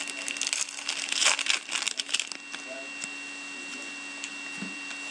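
Wrapper of a hockey card pack crinkling and tearing as it is opened, dense crackling for about two and a half seconds, then quieter handling of the cards over a faint steady hum.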